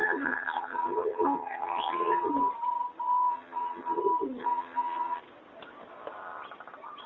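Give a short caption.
Singing zebra dove of a competition-bred line cooing: a long run of short, quick notes.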